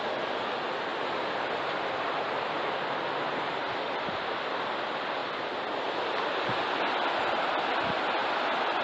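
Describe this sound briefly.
Steady rushing of a small river running over rocks.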